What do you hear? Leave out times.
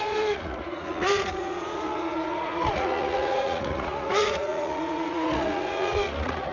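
Ferrari race car engines running hard on a circuit.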